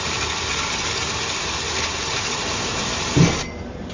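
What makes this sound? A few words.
water tap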